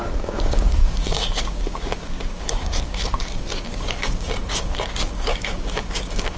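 Close-up mouth sounds of eating Nashville-style ayam geprek (crispy smashed fried chicken) mixed with rice and sambal: a rapid, irregular run of crunches and wet chewing clicks.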